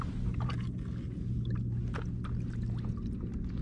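Water lapping and gurgling against a plastic kayak hull, with scattered small clicks and knocks, over a steady low hum.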